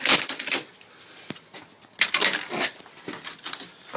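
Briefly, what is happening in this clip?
Hand cutters nipping and prying at fasteners in an old wood-canvas canoe's rotted cedar stem and sheeting: irregular sharp clicks, snaps and splintering crackles, coming in clusters with short pauses between.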